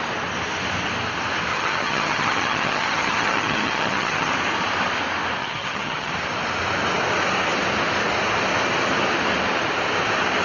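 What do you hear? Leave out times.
Freight train of container and tank-container flat wagons rolling past close by: a steady rush and rumble of wheels on rail.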